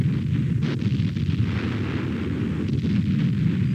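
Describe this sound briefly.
Artillery fire and explosions, likely dubbed battle effects: a continuous low rumble of gunfire and shell bursts with many separate shots throughout.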